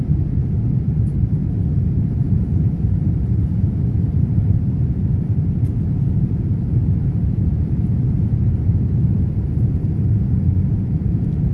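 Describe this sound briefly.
Steady low rumble of engine and airflow noise inside the cabin of a Boeing 787-9 climbing out after takeoff, with a faint steady hum.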